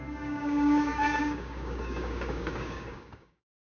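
Steam locomotive hauling passenger coaches past, its whistle sounding a steady chord for about the first second and a half over the train's running noise. The sound cuts off abruptly about three and a half seconds in.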